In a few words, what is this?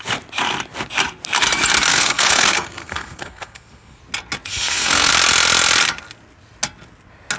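impact wrench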